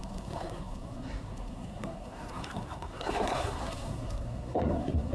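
Hooked smallmouth bass splashing and thrashing at the water's surface as it is fought in on a rod, with a splash about three seconds in and a louder run of splashes near the end, over a steady low hum.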